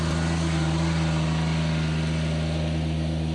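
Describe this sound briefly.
John Deere 755 compact tractor's three-cylinder diesel engine running steadily at a constant engine speed, towing a land plane.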